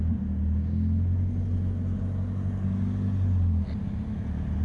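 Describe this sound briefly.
Classic rally car engines running as the cars drive slowly past at close range: a steady low engine drone.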